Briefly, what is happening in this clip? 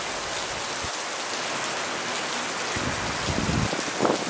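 Heavy rain falling steadily, a dense even hiss of drops on surfaces.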